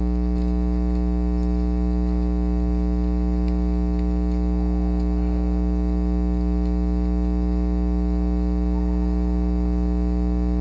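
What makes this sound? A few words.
mains hum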